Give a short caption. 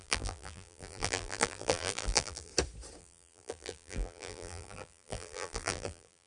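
Cat rubbing and rolling on a corrugated cardboard scratcher, the cardboard crackling and rasping under its body in bouts with short pauses, with some low thumps.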